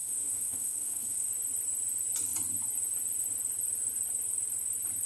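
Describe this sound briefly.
Hot oil sizzling steadily as a bhatura deep-fries in a kadhai.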